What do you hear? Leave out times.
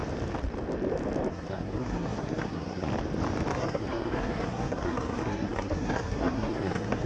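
Dirt bike engine running while riding along a gravel track, heavily covered by wind noise on the microphone, with frequent knocks and rattles from the rough ground.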